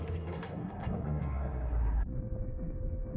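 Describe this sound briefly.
Willys CJ-2A Jeep's engine running under load as it crawls over a square-edged wooden beam. The engine's pitch rises and falls several times as the throttle is worked.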